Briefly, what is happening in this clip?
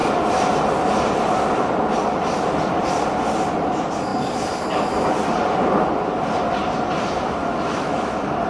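Prague metro train running at speed through a tunnel, heard from inside the car: a loud, steady rush of wheels on rail with a constant whine underneath.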